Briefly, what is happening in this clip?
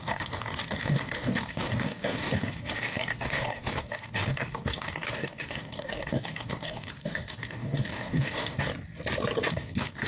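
Dog eating wet mashed food of chicken, beans, brussels sprouts and bone-broth oatmeal from a plastic bowl: steady wet chewing and lapping, with many quick irregular clicks.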